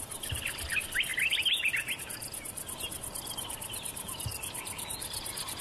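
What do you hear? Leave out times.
Bush ambience: a steady high insect chirring.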